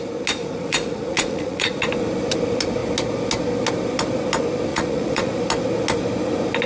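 Blacksmith's hammer striking a red-hot steel knife blade on an anvil, about two to three blows a second with a short break about six and a half seconds in. This is the forging of the edge bevels and the bringing of the point to the blade's center line.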